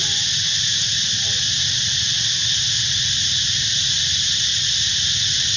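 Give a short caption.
Steady, high-pitched chorus of insects droning without pause over a faint low hum.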